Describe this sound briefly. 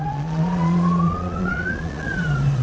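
A Suzuki 4x4 driven hard through deep flood water.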